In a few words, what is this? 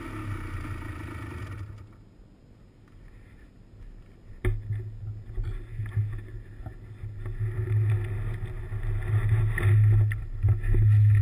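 ATV engine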